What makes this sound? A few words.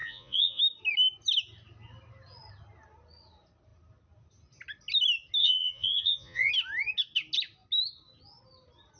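magpie-robin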